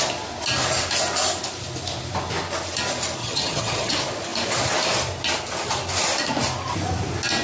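Raw chicken pieces being stirred and turned in a flat metal wok with chopsticks: scrapes and clicks against the pan over a light sizzle, as the meat is seared to firm it up. The loudest scrape comes about five seconds in.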